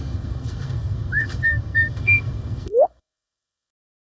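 Four short whistled notes over about a second, followed by one quick upward whistled glide about three seconds in, the loudest sound, over a steady low room hum; then everything cuts off abruptly.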